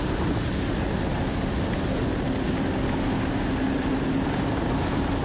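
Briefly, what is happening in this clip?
Snowmobile engine and track running steadily at speed, with wind noise on the microphone.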